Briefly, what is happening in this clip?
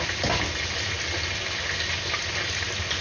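Chicken pieces frying in hot oil: a steady sizzle with scattered sharp pops and knocks. The chicken is being browned to a light golden colour before it goes into the sauce.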